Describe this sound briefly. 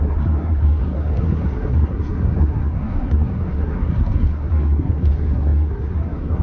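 Road and tyre noise inside the cabin of a Waymo Jaguar I-Pace electric car driving along a street: a steady low rumble with no engine note.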